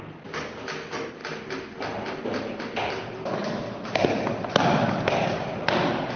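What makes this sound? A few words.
clock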